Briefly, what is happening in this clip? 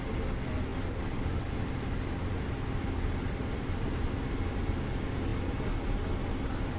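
Steady engine and tyre noise heard inside a moving bus at road speed, heaviest in the low end and unbroken throughout.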